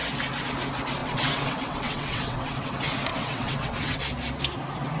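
Foam applicator pad wiped over a plastic engine cover, spreading a vinyl and plastic protectant: faint rubbing in short, uneven strokes, over a low steady hum.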